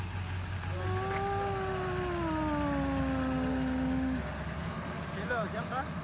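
A woman's voice holding one long note for about three seconds, sliding slowly down in pitch like a drawn-out "ooh".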